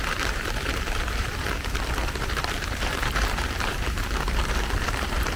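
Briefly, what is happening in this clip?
Steady rain falling, with many separate drops landing close by as sharp little ticks over an even hiss, and a low rumble underneath.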